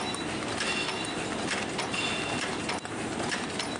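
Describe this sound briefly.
Dakiou paper cup forming machine with gearbox drive running at production speed: a continuous fast clatter of clicks and knocks from its indexing turntables and forming stations.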